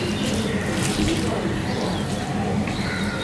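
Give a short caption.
Fingers mixing rice with dal and curry on a stainless steel plate.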